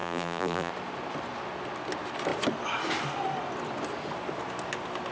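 Plastic wiring connector being worked onto the wiper motor pulse board under a Chevy S10's hood: several sharp clicks and light knocks spread through, over a steady background hiss.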